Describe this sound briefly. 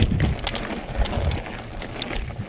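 Trek Remedy 8 mountain bike moving over rock: its tyres rumble unevenly, with scattered light clicks and rattles from the bike.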